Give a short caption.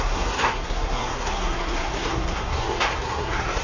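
Big Thunder Mountain Railroad mine-train roller coaster running at speed on its track, heard from a rider's seat: a loud, steady rumble and clatter of the wheels with a rush of air, and a few clacks along the way.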